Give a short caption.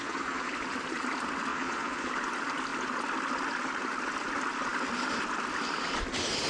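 Shallow channel water trickling and sloshing as hands work a trap under the surface.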